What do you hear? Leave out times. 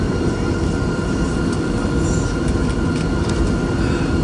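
Cabin noise of a Boeing 737 taxiing, heard at a window seat over the wing: the engines run steadily at low power, a dense even rumble with a few faint steady whines above it.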